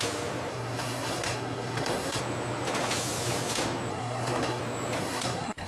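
Factory machinery running with a steady mechanical hum, broken by sharp clacks about once a second. The sound cuts out briefly near the end.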